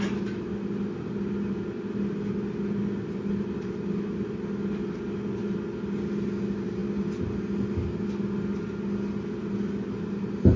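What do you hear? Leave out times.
Steady low machine hum.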